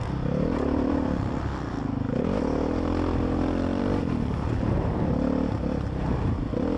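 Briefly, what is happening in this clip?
Motocross bike engine revving hard and backing off over and over.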